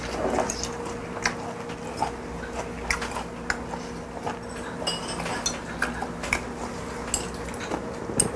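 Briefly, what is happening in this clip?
Close-up eating sounds: chewing and small mouth clicks, with scattered light taps of metal chopsticks against a small dish, over a steady low hum.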